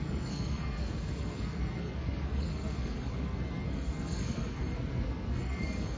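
Steady low rumbling background noise, broken by a brief dropout right at the start.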